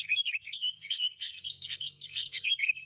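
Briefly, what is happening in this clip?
Sooty-headed bulbuls (kutilang) chattering, a dense, unbroken stream of short, quick chirps with no pauses. This is a lure call, played to draw in wild bulbuls.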